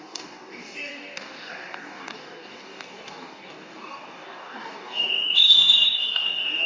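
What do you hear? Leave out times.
Shouting from the gym bench and stands during a wrestling bout, with a few thuds on the mat.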